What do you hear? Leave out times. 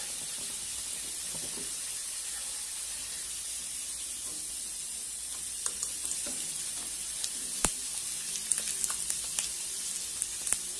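Pastéis sizzling steadily in hot oil in an aluminium frying pan, a high even hiss. Sharp clicks of a fork and slotted spatula against the pan come now and then as the pastries are turned.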